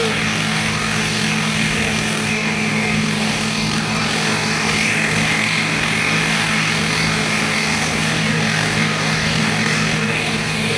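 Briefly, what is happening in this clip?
Suzuki Samurai 4x4's engine running at steady revs, its pitch holding even throughout.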